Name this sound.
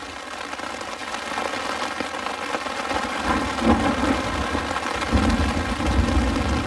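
rain and thunder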